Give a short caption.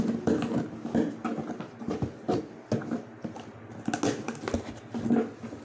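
A parcel being opened by hand: irregular rustling, tearing and sharp knocks of cardboard and packing.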